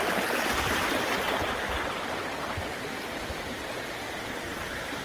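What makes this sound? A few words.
creek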